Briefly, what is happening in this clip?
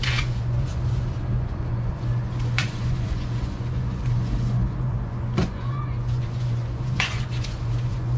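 Ears of sweet corn being snapped off their stalks by hand.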